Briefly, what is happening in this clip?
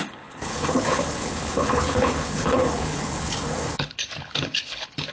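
Cooking sounds in quick succession: a run of sharp cleaver chops on a cutting board.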